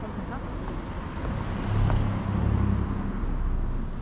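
A car passing close by on the street, its engine and tyres swelling up about halfway through and fading again, over steady street background.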